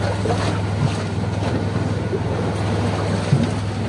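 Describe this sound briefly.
Steady engine drone aboard a small fishing boat, with wind and water noise and a few faint knocks.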